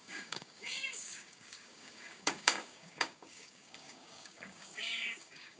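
Colourpoint (Siamese-type) cat meowing, two short high calls about a second in and again near five seconds, with a few sharp clicks in between.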